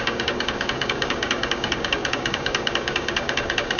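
Magnetic lab stirrer running at slow speed: a rapid, even ticking of about ten clicks a second over a faint low hum.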